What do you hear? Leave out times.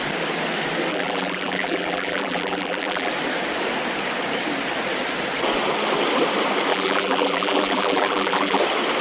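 Shallow, fast-flowing river running over stones.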